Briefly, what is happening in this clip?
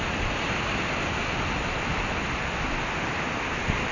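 Steady wash of sea surf breaking on a beach, with light wind on the microphone.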